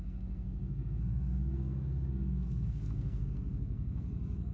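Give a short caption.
Subaru Impreza wagon's flat-four boxer engine running, heard from inside the cabin as the car is driven a short way.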